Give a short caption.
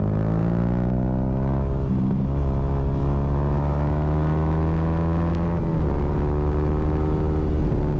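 Yamaha motorcycle engine running steadily under way in third gear.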